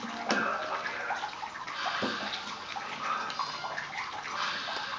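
Black plastic bag wrapping on a parcel crinkling and rustling as it is cut and pulled open by hand, with a few sharp clicks.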